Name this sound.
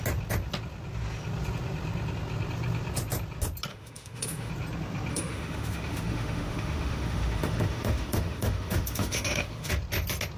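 hammer on anvil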